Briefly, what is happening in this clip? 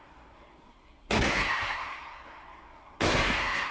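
Rifle shots fired at a group of hogs.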